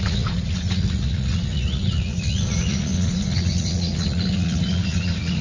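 Birds chirping and insects calling, over a steady low hum.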